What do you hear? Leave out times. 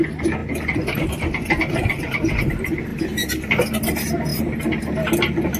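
Footsteps crunching and scuffing on loose stones and gravel, with many irregular clicks, over a steady low hum.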